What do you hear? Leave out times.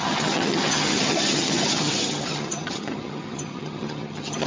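Isuzu NPR350 4WD diesel truck driving down a rough unsealed track: engine running under a steady road noise, with frequent short knocks and clatters from the body and load over the bumps.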